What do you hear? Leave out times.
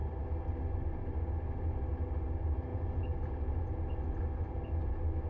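Pellenc Optimum 890 grape harvester running steadily as it drives along a vine row, heard from inside the cab: a constant low engine drone with several steady whining tones above it.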